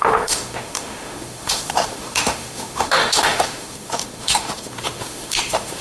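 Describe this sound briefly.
Close-miked chewing of a mouthful of steamed cuttlefish and its roe: irregular wet mouth clicks and smacks.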